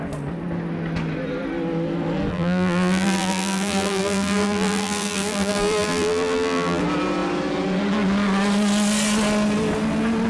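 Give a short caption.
A pack of DTM touring cars with 4-litre V8 engines going through a corner close by, several engines at once, their pitch falling and rising as they come off the throttle and accelerate away.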